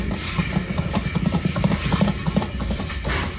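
Lidded stainless pot of oil and popcorn kernels being handled on a gas stove burner: quick irregular clicking and rattling of metal on metal.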